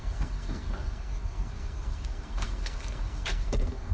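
Handling noise from the recording device as a person comes right up to it: a few clicks and knocks, the loudest near the end, over a steady low outdoor rumble.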